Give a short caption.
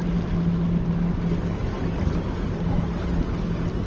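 Steady low engine hum of a distant vessel in the harbour, over a constant rumble of wind on the microphone.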